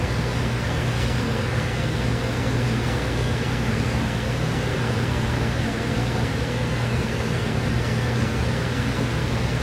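Steady low mechanical hum over an even hiss, unchanging throughout.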